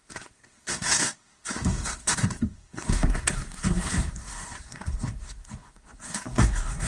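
Handling noise as a long wooden pole is lifted and shifted off a plastic trailer canopy: uneven rustling, scraping and knocks, with footsteps in snow.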